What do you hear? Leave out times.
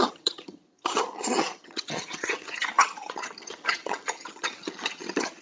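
Close-miked eating sounds: wet slurping, lip-smacking and chewing clicks as a person eats spicy beef small-intestine hot pot mixed with rice.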